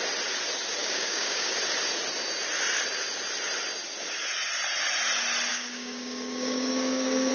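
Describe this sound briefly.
Jetcat PTH-2 turbine of an RC turbine helicopter running, a loud rushing noise with a thin high whine.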